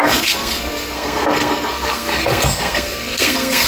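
A few faint, scattered bird calls, like a dove cooing.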